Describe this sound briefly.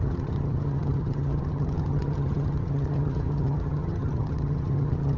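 A car driving steadily: continuous low road and engine rumble with no change in pace.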